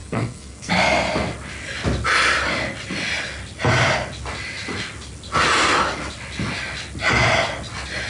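A woman breathing hard with exertion during a bodyweight exercise, faint, about six breaths spaced a second or two apart.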